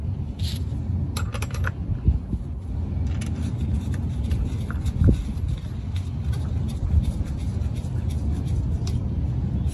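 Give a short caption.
Light metal clinks of the strut washer and top mount being fitted onto a compressed coil spring on a MacPherson strut.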